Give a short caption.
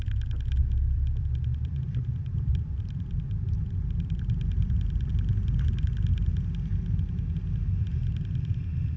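Low rumble of a small vehicle moving over a snow-covered road.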